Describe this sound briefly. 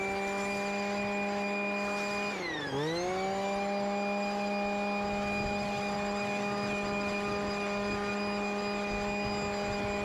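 Leaf blower spinning up with a rising whine.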